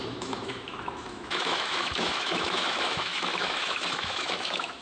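Water poured from a large plastic jug into a plastic basin, splashing; the stream gets louder after about a second and a half and stops abruptly near the end.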